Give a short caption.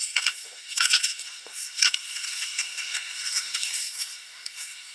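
Wood being rubbed and scraped by hand in scattered short strokes that grow busier.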